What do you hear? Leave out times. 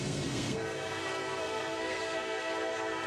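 A GE AC44CW freight locomotive's air horn sounds a chord in long and short blasts, the grade-crossing warning pattern of long, long, short, long.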